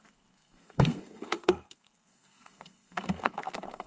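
Knocks and thunks from a plastic bucket of fish being handled on rocks: one sharp thunk about a second in, two more close together just after, then a rattling clatter near the end.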